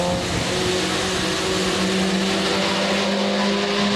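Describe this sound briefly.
Fiat 600-bodied TC 850 race car lapping at speed, its small four-cylinder engine holding a high note that climbs steadily through the revs.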